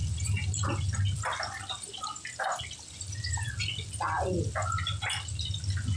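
Chicken pieces deep-frying in a wok of hot oil, the oil sizzling with many small crackling pops, over a low steady hum.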